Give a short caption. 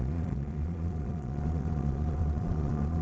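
Cabin noise inside an Embraer E-190 jet airliner descending on approach: its wing-mounted GE CF34 turbofans and the airflow make a steady low rumble with a constant hum running through it.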